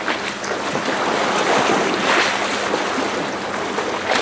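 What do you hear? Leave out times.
Sea waves washing on a shore.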